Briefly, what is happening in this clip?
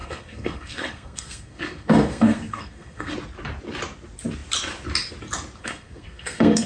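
People eating at a table.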